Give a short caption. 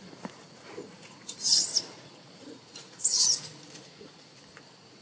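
Newborn long-tailed macaque giving two short, high-pitched squeals.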